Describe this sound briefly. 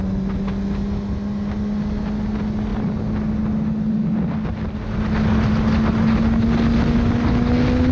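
Honda CBR600RR's inline-four engine running at steady cruising revs, with wind noise on the microphone.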